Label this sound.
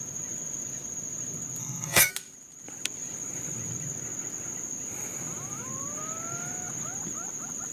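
rifle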